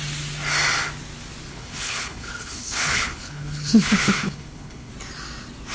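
A child blowing on a hot spoonful of food: a series of short puffs of breath about a second apart. About three and a half seconds in, a quick run of four short low sounds stands out as the loudest moment.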